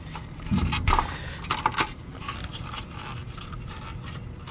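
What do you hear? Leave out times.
Plastic scraping, clicking and knocking as the blue plastic housing of a Carrier EcoBlue fan assembly is pushed and worked off its fan wheel by hand.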